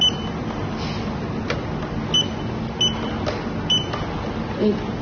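Fibre optic fusion splicer's keypad beeping: about five short high beeps at uneven intervals as the X-align down key is pressed again and again, with a couple of sharp clicks in between.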